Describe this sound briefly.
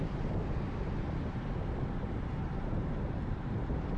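Steady wind rush buffeting the microphone of a bike-mounted camera while riding a road bike at speed.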